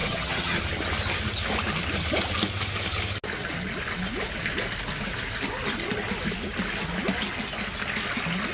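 Water trickling and gurgling in a koi pond, with faint short high chirps every couple of seconds.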